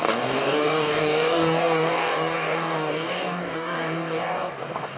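Rally car's engine held at high revs as the car slides through a gravel bend. The pitch rises in the first half second, holds steady, then dips briefly near the end as the throttle eases.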